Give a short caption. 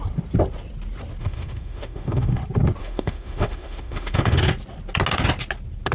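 Steel chisel paring and prying bark and sapwood off the edge of an oak slab: irregular scraping, crackling strokes with short sharp knocks.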